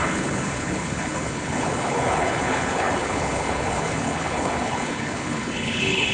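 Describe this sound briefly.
Steady mechanical hum of running machinery.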